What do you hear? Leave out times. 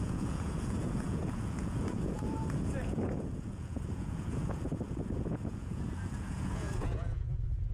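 Wind rushing over a bike-mounted camera's microphone at racing speed on a velodrome, a loud low rumble.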